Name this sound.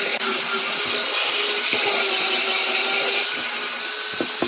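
angle grinder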